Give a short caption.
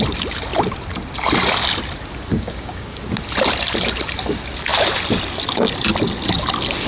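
Hooked sea bass splashing at the surface beside a kayak as it is drawn into a landing net and lifted out, with irregular bursts of splashing and water sloshing. There are a few sharp knocks.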